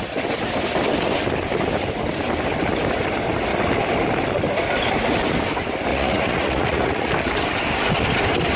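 Passenger train carriage running at speed, heard at an open window: steady, loud rumble and rattle of the wheels on the track.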